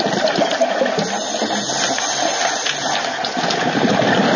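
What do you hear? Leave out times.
Underwater sound picked up by a diver's camera: a steady rush and hiss of sea water with a few scattered sharp clicks.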